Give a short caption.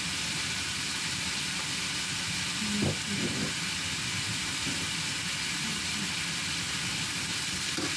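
Sliced calabacita squash with salsa and a little water frying in a skillet, a steady sizzle, with a spatula stirring and scraping the pan now and then.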